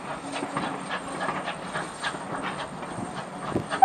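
Coaches of a heritage train rolling past, wheels clicking steadily over the rail joints. Near the end there is a sudden sharp knock, followed by a steady high-pitched tone.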